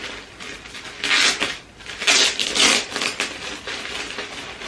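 Clear plastic garment bag crinkling and rustling in several bursts as a sweater is pulled out of it, loudest about one and a half and two and a half seconds in.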